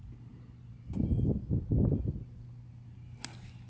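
A seven iron striking a golf ball: one sharp, short click about three and a half seconds in. Before it, in the middle, comes a louder burst of low rumbling noise, and a steady low hum runs underneath.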